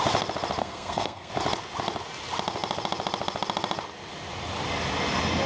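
Airsoft electric rifle firing on full auto in several bursts, each a rapid, even clatter of shots; the longest burst runs about a second and a half and stops about three and a half seconds in.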